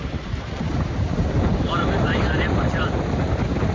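Wind buffeting the microphone at an open car window as a steady low rumble that grows louder about halfway through. A voice is heard briefly in the middle.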